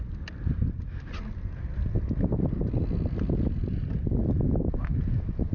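Wind buffeting the microphone of a GoPro Hero 8 Black on a moving mountain bike, over the rumble of the tyres on the road. A few sharp clicks and rattles come from the Polygon Siskiu D5 bike.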